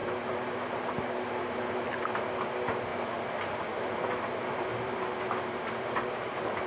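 Thick chicken and potato curry simmering in an open kadai, with scattered small pops from the bubbling gravy over a steady low hum and hiss.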